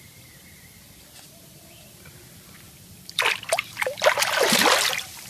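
Water splashing and sloshing as a bass is released by hand in shallow water and kicks away: a burst of irregular splashes starting about three seconds in and lasting about two seconds.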